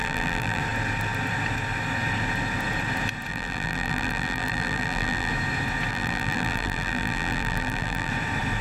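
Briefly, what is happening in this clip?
Rainbow Skyreach Bush Cat light sport aircraft's engine and propeller at full throttle, heard from inside the open cockpit through the takeoff roll and climb-out.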